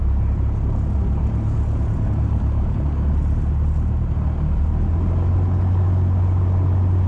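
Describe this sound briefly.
Piston engine and propeller of a single-engine light airplane running at low power, heard from inside the cabin during the landing roll-out on the runway.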